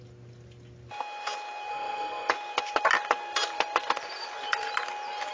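Whirlpool Xpert System Smart Load top-load washing machine filling with water: a faint low hum at first. About a second in, the audio becomes a sped-up recording of the washer, with a thin, high, steady whine and a scatter of sharp clicks and splashes.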